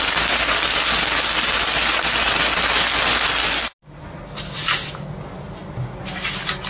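Steady sizzling hiss with fine crackles, like food frying in a hot pan, that cuts off suddenly about three and a half seconds in. After it come a few faint taps and paper rustles as a paper-wrapped roti is handled.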